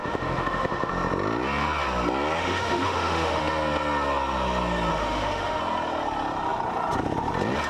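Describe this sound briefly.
Trials motorcycle engine under a rider working a rocky section at low speed, the throttle blipped so the revs rise and fall again and again.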